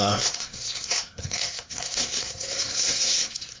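Thin plastic wrapping crinkling and rustling as it is pulled off a hard carrying case, in irregular crackles that grow loudest about three seconds in.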